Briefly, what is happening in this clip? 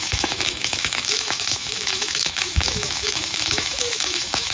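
Fat from a thick block of meat sizzling and crackling on a grill plate over a Trangia alcohol burner, flaring into flames. The crackling is dense and irregular over a steady sizzle.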